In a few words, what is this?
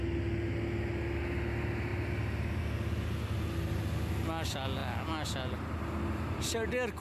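truck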